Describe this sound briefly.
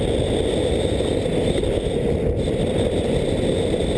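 A model aircraft's motor and propeller running steadily in flight, heard from the aircraft's own onboard camera: a high whine that slowly rises and falls over a dense rushing noise.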